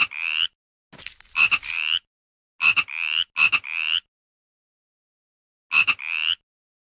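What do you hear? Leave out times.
Frog croaking: short calls that rise in pitch, in quick runs of two to four, repeated again and again. A couple of sharp knocks come in between.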